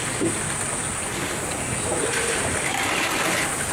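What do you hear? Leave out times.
Outdoor riverside ambience: birds calling over a steady high drone, with soft splashes and knocks as elephants wade and drink in shallow water.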